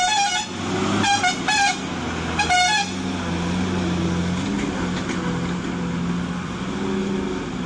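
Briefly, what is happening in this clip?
A vehicle engine runs steadily, its pitch rising and falling as it works.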